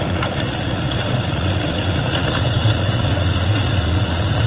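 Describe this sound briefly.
Motor grader's diesel engine running steadily under load as its blade pushes and spreads gravel.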